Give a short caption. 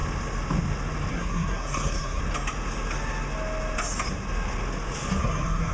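Peterbilt 320 garbage truck's diesel engine running as it moves slowly along the street.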